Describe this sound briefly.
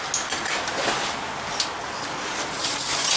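Hand work on a tractor's temperature-gauge sender fitting.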